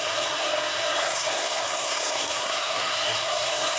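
Electric hand mixer running at a steady speed, its beaters whipping kiwi juice and chantilly cream in a bowl: a constant motor hum.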